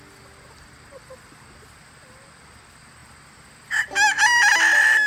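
Rooster crowing once near the end: a few short rising notes, then a long held call that sinks slightly in pitch.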